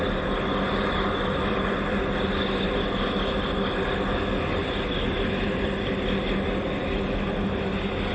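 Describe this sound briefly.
Steady mechanical drone of a large container ship's engines and machinery passing, with a constant hum under a wash of noise.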